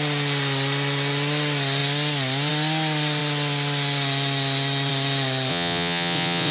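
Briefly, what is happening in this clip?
Stihl two-stroke chainsaw running at high throttle while its chain cuts into a tree stump. The engine note sags briefly a few times as the chain bogs down in the wood.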